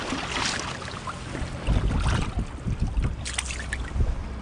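Wind rumbling on the microphone over lapping river water, with gusts heaviest in the second half, and brief splashing as a brown trout is let back into the water.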